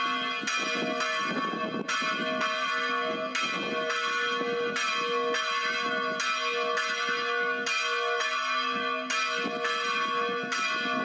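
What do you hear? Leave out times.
Church bell ringing in quick, even strokes, with the bell's ringing hum carrying on between strikes.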